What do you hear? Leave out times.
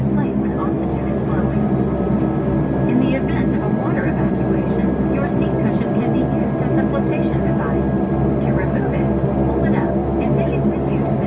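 Saab 340B+ GE CT7-9B turboprop engine and propeller running steadily just outside the cabin window, a deep drone of several steady tones while the aircraft taxis.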